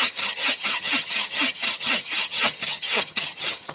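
Hand saw cutting through a wooden branch in steady back-and-forth strokes, about two and a half strokes a second.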